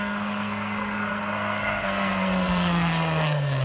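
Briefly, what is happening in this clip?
Race car engine under hard acceleration on a hill climb course.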